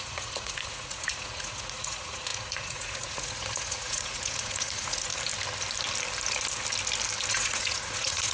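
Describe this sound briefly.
Flour-dredged chicken drumsticks deep-frying in a pot of oil.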